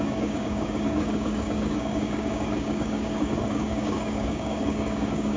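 Stand mixer running steadily at low speed, a constant motor hum as the flat paddle beats creamed butter and sugar while whole eggs are added.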